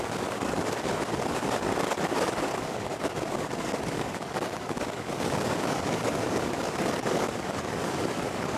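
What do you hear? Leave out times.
Steady rush of wind noise on a motorcycle-mounted camera's microphone while riding at road speed, mixed with the bike's engine and tyre noise.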